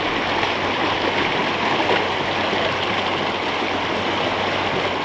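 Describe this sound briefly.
Fast mountain river rushing over rocks close to the microphone: a steady, even whitewater noise.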